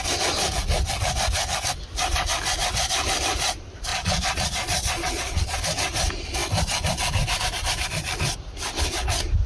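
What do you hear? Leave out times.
Stiff wheel brush scrubbing a Volvo aluminium wheel wet with wheel cleaner.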